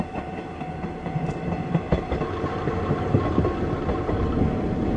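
KiHa 56 series diesel railcar approaching and passing close by, its diesel engine running and its wheels clicking over rail joints, growing louder as it nears.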